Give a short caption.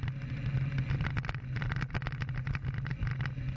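Steady wind and road rumble picked up by a camera mounted on a road bicycle rolling along asphalt, heavy in the low end.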